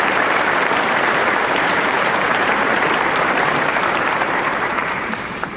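Concert-hall audience applauding, the clapping thinning out and dying away over the last two seconds, with one last stray clap near the end.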